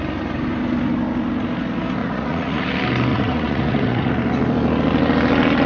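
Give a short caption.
Fokker D.VII biplane's piston engine and propeller droning in flight.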